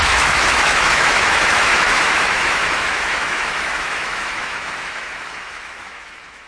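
Audience applause: a dense clapping noise that starts suddenly and fades out steadily over about seven seconds.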